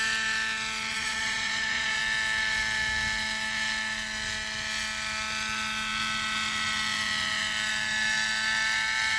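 Radio-controlled coaxial helicopter in flight, its Webra 50 glow engine running at a steady high whine together with its rotors. The sound fades a little in the middle and comes back as the helicopter moves around overhead.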